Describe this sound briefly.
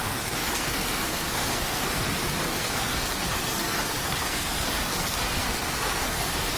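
Heavy thunderstorm rain pouring down with wind, a loud, steady rush.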